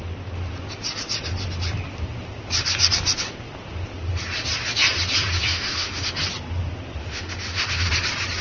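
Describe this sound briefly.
A hand rubbing oil over raw pizza dough on a pizza tray.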